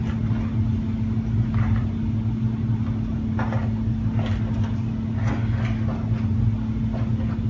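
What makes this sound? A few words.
machine hum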